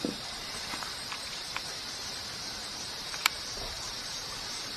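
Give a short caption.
Steady, high-pitched chorus of insects, with a few sharp clicks and taps.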